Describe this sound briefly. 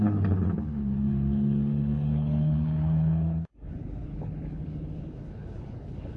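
Acura RSX's four-cylinder engine pulling away under light throttle.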